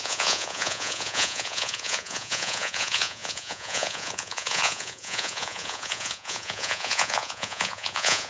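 Thin plastic packaging bag crinkling and rustling as it is handled and opened, irregular throughout with a few sharper crackles.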